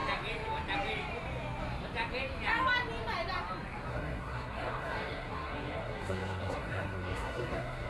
前金區博孝里, Kaoshiung City - In the restaurant
In the restaurant, Traffic Sound